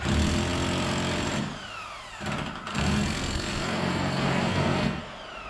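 Electric demolition hammer with a chisel bit chipping into the concrete wall behind stripped tiles, run in three bursts, its motor whining down between them. This is chipping out the wall to find a buried water pipe.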